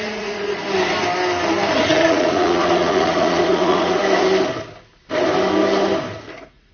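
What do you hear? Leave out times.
Electric stick blender running in a tall plastic beaker, pureeing fried bread, almonds and garlic with water and olive oil into the ajopollo paste.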